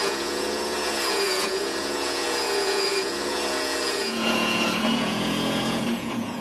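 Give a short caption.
Electric drill driving a homemade wood lathe, its motor whining steadily with small dips in pitch now and then as sandpaper is pressed against the spinning wooden spindle.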